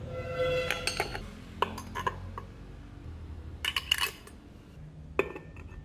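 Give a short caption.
Scattered metal clinks and clicks of small hardware being handled as a go-kart wheel hub is assembled: a spanner on the wheel-stud nuts, a steel spacer, and a steel sprocket set over the studs.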